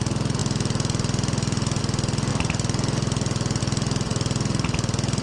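Mountfield 474 SP petrol lawnmower engine running at a steady speed after being revived. The owner notes a slight hunt in it and says the carburettor wants a clean.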